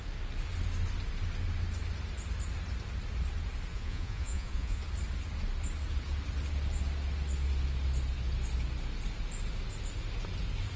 kinzweiler, kinzweiler burg, am teichzufluss
ein kleiner flacher burgteich am nachmittag, das plätschern des offenen teichzuflusses, verkehrsgeräusche im hintergrund
soundmap nrw: social ambiences/ listen to the people - in & outdoor nearfield recordings